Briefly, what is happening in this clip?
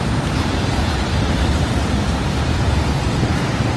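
City street traffic: a steady rumble of cars and buses.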